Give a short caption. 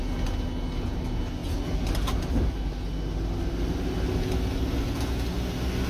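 Double-decker bus running, heard from inside on the upper deck: a steady low engine and road rumble with a drive whine that rises and falls in pitch as the bus pulls away and slows, and a few light rattles from the body.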